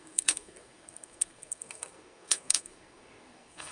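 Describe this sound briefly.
Sticks of split kindling clacking against each other as they are laid one by one on a smouldering fire.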